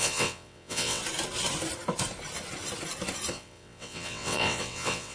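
A wire whisk stirring thickening pastry cream in a stainless steel pot, its wires scraping and clinking against the pot's base and sides, with a louder clink near the end.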